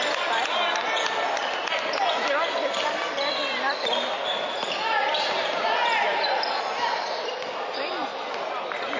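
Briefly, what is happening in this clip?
Indoor basketball game in play: the ball bouncing on a hardwood court, sneakers squeaking in short chirps, and players and spectators calling out, all echoing around a large hall.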